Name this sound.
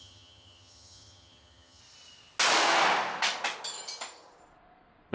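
gunshot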